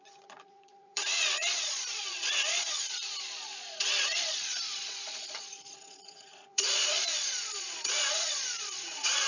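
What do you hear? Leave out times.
Light taps and clicks of timber being handled over a faint steady hum.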